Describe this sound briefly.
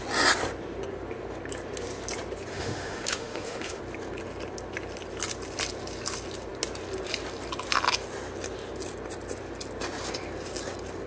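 A person biting and chewing crisp Domino's thin-crust pizza close to the microphone.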